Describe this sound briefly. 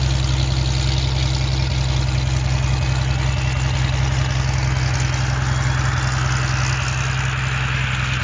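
MXS aerobatic plane's piston engine and propeller running steadily at an even, unchanging pitch.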